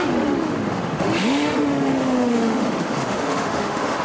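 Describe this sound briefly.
Audi R8's 4.2-litre V8 through an Armytrix valved exhaust, revving hard and climbing in pitch as it accelerates in a tunnel.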